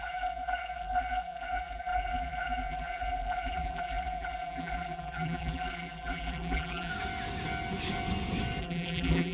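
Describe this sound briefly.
Railway level-crossing warning bell ringing steadily while a Tobu 200 series limited express electric train rolls over the rails.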